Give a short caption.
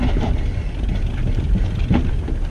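Mountain bike riding downhill on leaf-covered dirt singletrack, with wind rushing over the microphone, tyres rolling through dry leaves and dirt, and scattered rattles and knocks from the bike over bumps.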